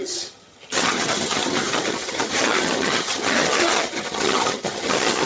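Latex modelling balloons squeaking and rubbing as they are handled and twisted. It opens with a short wavering squeal that rises in pitch, then after a brief pause turns into continuous rubbing and squeaking of the rubber.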